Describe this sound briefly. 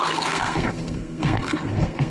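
Water splashing and sloshing at the side of a boat as a northern pike is held by the tail in the water before release, with several short irregular splashes and knocks over a faint steady low hum.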